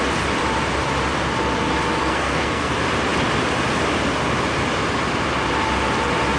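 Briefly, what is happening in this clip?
Diesel engines of a Hitachi tracked excavator and an articulated dump truck running steadily, blended with the wash of surf, with a faint tone that comes and goes.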